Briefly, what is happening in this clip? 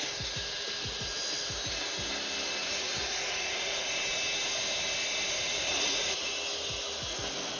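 Festool plunge saw running along its guide rail and cutting a strip of a few millimetres off the bottom edge of a wooden door: a steady motor sound over the rasp of the blade in the wood.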